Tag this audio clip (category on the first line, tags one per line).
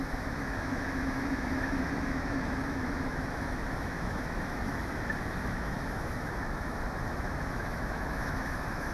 Soundscapes > Nature
alice-holt-forest
raspberry-pi
field-recording
nature
modified-soundscape
soundscape
natural-soundscape